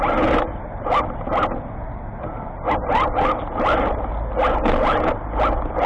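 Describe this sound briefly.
Radio-controlled car driving over rocks: its motor whines in many short bursts of throttle, with sharp knocks of the wheels and chassis against the stones.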